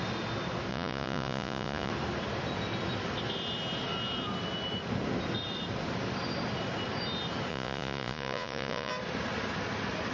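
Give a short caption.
Steady mixed city traffic from motorcycles, auto-rickshaws, cars and buses at a busy junction.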